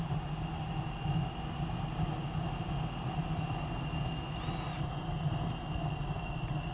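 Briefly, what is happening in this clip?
Homemade turbojet engine running steadily: a constant high turbine whine over a low rumble and rushing exhaust.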